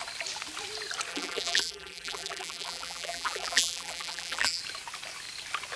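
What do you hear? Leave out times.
Swimming-pool water splashing and lapping as a person moves through it.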